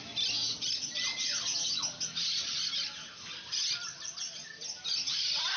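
Caged parrots squawking harshly over and over, with a short downward-sliding whistled call about half a second in.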